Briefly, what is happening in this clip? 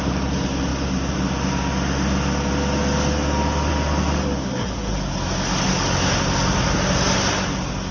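Engine and road noise of a vehicle driving along a city street.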